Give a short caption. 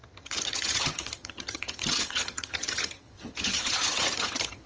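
Clear plastic bags of model-kit runners crinkling and rustling as hands handle them, in irregular bursts with a few sharp crackles.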